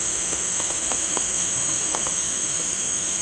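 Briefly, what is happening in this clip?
Tropical forest insects droning steadily at a high pitch.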